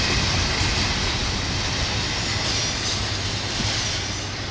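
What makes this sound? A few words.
freight train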